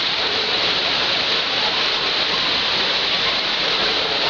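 Heavy rain shower falling steadily on the street, a dense, even hiss with no let-up.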